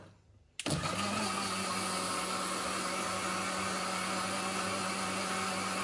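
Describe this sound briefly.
Electric mixer-grinder (mixie) running as it grinds raw rice, sour curd, coconut and green chilli into a batter.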